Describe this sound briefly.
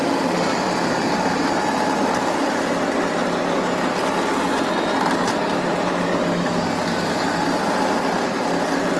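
Shark AV2501S robot vacuum running on carpet: a steady whir from its suction motor and brushes, with a faint hum in it.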